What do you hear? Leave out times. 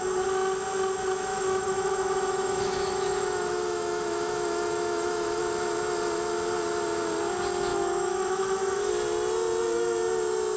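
Quadcopter's electric motors and propellers droning steadily, heard close from the onboard camera, with a thin steady high whine above.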